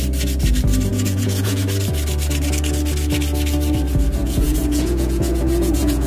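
Hand-sanding a painted scooter fender with a small piece of sandpaper: quick back-and-forth scratchy strokes, several a second, kept up steadily.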